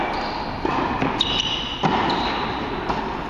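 Tennis rally in an indoor hall: a few sharp hits of the ball on racket strings and bounces on the court, each echoing, with short high squeaks between them.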